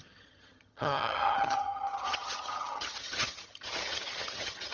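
Packaging crinkling and rustling as a parcel is rummaged through, starting about a second in and going on as a dense run of crackles.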